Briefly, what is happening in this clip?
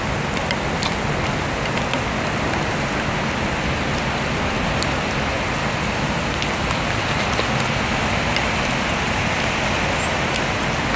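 Steady rain falling, with a few sharp ticks of single drops striking close by, over a low steady hum.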